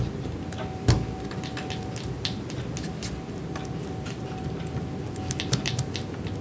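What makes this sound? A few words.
clay rolling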